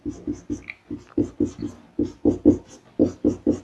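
Marker pen drawing asterisks on a whiteboard: a quick run of short strokes, about four a second, each star made of a few separate strokes.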